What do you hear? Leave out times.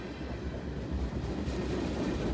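Freight train of tank cars rolling past close by, its steel wheels rumbling steadily and clicking over the rail joints.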